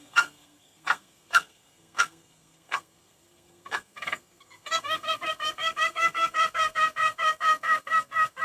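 Junglefowl clucking: single sharp clucks about two a second, then from about halfway a fast, even string of clucks, about six a second, growing louder and stopping just before the end.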